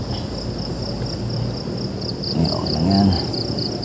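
Insects chirping in a steady rhythm of about four pulses a second, high-pitched, over a steady low background rush. A brief murmur of a man's voice comes about three seconds in.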